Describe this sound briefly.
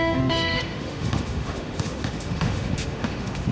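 A basketball bouncing on a hard court during a pickup game.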